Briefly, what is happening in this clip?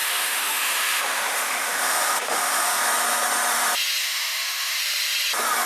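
Table saw running and cutting a small piece of wood held in a sliding jig against the fence.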